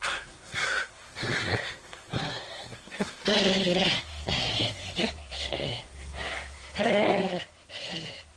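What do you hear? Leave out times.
Whippet growling in play while tugging on a fabric toy, in a string of short growls.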